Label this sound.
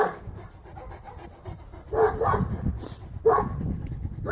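dog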